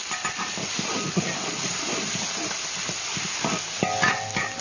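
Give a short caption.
Ciba chili paste, ginger and garlic sizzling steadily in hot oil in a large iron wok, stirred and scraped around with a metal spatula.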